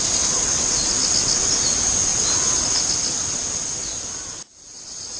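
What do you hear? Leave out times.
Chorus of autumn insects.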